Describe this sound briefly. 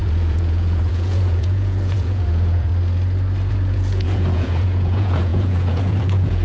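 Bobcat skid steer's engine running steadily with a deep hum while the bucket pushes through a pile of topsoil.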